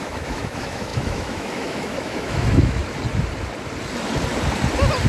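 Shallow sea waves washing up and back over the sand at the water's edge, with wind buffeting the microphone in low rumbling gusts, the strongest about two and a half seconds in.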